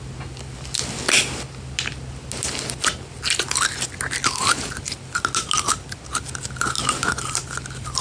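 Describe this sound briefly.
Glossy glitter slime squeezed and squished by hand, with wet squelching, crackling and small air pops, some of them squeaky.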